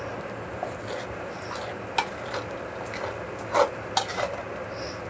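Wooden spatula stirring and scraping fried rice in a stainless steel sauté pan, with a few light, irregular knocks against the pan over a steady hiss; the loudest knock comes about three and a half seconds in.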